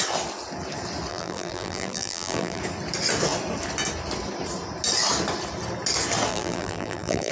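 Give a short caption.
A utensil stirring chicken in a pot of thick masala.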